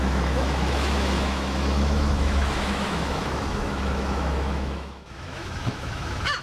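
Small waves washing on a sandy beach with wind rumbling on the microphone, which cut off abruptly; near the end, a Lava Gull gives a quick run of four or so harsh calls.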